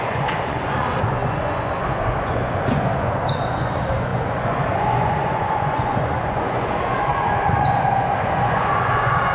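Indoor volleyball play in a gym: a steady din of the hall with background voices, sneakers squeaking briefly on the court floor, and a few sharp ball hits, the clearest about three seconds in and again near eight seconds.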